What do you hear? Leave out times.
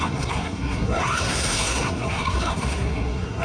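Axial Bomber RC crawler's electric motor and geartrain whining in several short throttle bursts, the pitch rising with each burst, as it climbs a steep rock face.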